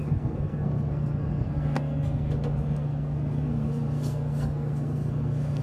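Steady low hum of a taco truck's onboard machinery running, with one sharp click about one and a half seconds in.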